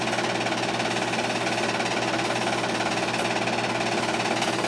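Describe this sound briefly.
8mm film projector running steadily: a constant mechanical whir with a steady hum.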